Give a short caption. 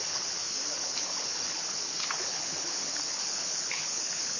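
A steady high-pitched chorus of cicadas, with scattered faint clicks and small splashes of water.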